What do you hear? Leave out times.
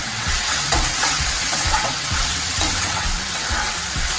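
Sliced vegetables stir-frying in a metal kadhai on high gas flame: a steady sizzle, with a metal spatula scraping and tapping against the pan as they are tossed.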